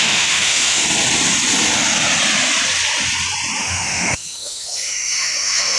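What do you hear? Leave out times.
Road traffic on wet asphalt: cars and motorcycles passing, tyres hissing on the wet road over their engines.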